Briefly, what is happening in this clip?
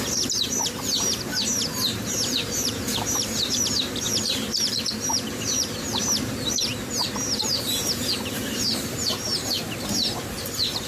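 A brood of Muscovy ducklings peeping constantly, a dense chorus of short, high, falling peeps.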